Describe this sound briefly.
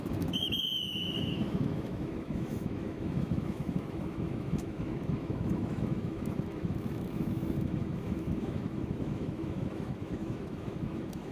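Wind rushing over the microphone with bicycle tyres running on asphalt at speed: a steady, noisy rush.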